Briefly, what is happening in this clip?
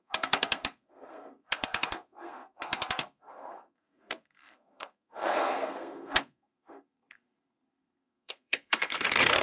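Small magnetic metal balls clicking against each other in quick rattling bursts as blocks of balls are snapped together.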